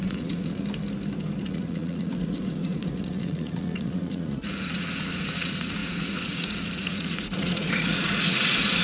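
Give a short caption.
Quail deep-frying in a pot of hot oil: steady bubbling and sizzling over a low hum.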